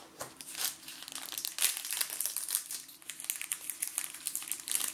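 Snack-cake packaging being torn open and handled, with irregular crinkling and crackling throughout and one sharper crackle near the end.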